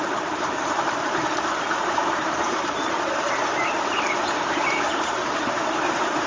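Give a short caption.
Steady rush of shallow flowing water over stones, with a few short high chirps here and there.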